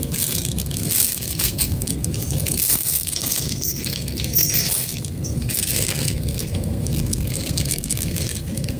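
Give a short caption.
Bubble wrap crinkling and crackling under cats' paws as they walk across it.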